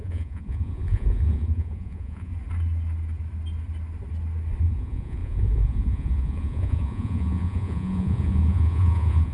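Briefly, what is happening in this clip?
Double-decker tour bus driving in city traffic: a steady low engine drone and road noise.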